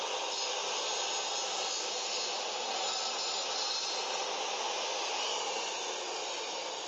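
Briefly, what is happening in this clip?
Homemade bone-cutting saw, a 2000-watt Maktec motor driving a 7-inch, 100-tooth Makita aluminium-cutting blade, running loud and steady as it cuts through cattle bone and meat.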